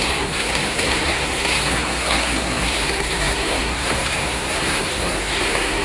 Fuxing Rd., 福興村 - Waterwheel
Waterwheel, Traffic Sound
Hualien County, Taiwan, 28 August 2014, ~08:00